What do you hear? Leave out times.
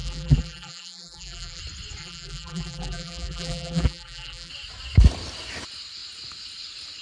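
Night insects chirping steadily, with a few sharp knocks as bamboo tubes are handled and set down on a metal grill.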